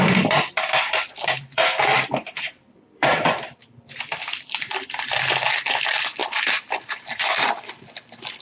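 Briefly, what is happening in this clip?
A hockey card box and its packaging being torn open and handled.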